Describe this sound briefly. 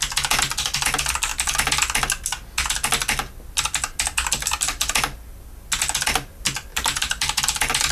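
Abkoncore K660 full-size mechanical keyboard with Outemu switches typed on quickly with both hands: a dense clatter of key clicks, broken by a few short pauses.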